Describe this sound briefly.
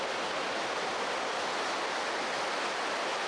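Steady loud rushing noise of wind and water on a ship under way at sea.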